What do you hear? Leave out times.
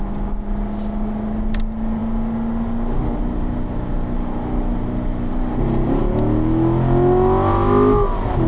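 Chevrolet C7 Corvette Z51's 6.2-litre LT1 V8 accelerating through the gears.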